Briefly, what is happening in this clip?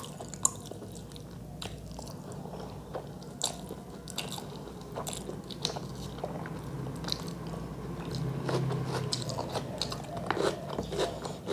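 Close-miked eating: fingers mixing rice with chicken curry on a metal plate, and chewing and crunching of the food, heard as a continuous stream of small clicks and wet smacks.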